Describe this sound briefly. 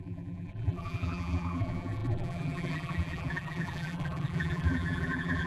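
Ford F-150 and Chevy K5 Blazer engines revving hard under load while chained together pulling in opposite directions.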